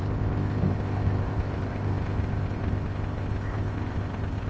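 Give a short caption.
A vehicle's engine running with a steady low hum.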